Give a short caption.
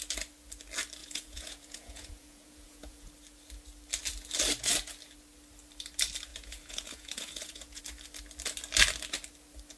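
Foil trading card pack wrappers being torn open and crinkled by hand, in repeated rustling bursts with a few sharp clicks, over a faint steady hum.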